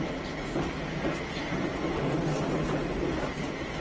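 280 hp Walker railcar's diesel engine running steadily as the railmotor rolls along the track, with the rumble of its wheels on the rails, heard from on board.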